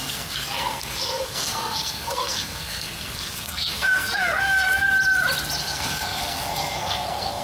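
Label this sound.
rooster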